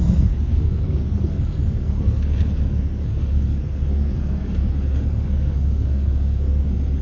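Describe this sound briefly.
Steady low rumble of a car's engine and road noise, heard from inside the cabin as the car moves slowly forward.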